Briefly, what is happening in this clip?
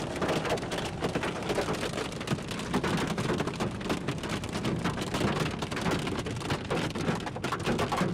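Quarter-size hail and rain hitting a car's roof and windows from inside the car.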